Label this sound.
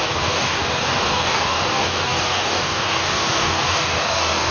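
tractor engine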